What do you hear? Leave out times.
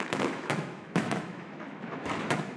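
Fireworks display.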